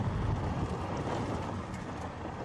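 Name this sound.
wind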